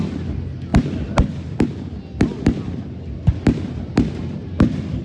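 Aerial fireworks bursting: a rapid, irregular series of sharp bangs, about two a second.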